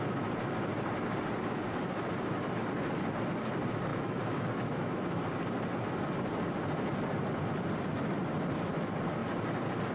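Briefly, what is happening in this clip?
Automatic car wash machinery heard from inside the car: a steady, loud rushing noise.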